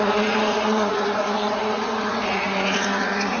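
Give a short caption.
Stadium Stocks race cars' engines running past in a line at caution speed, a steady drone that swells as each group of cars goes by.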